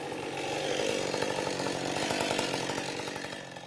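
Gasoline chainsaw idling steadily just after finishing a cut through a log. The sound fades out near the end.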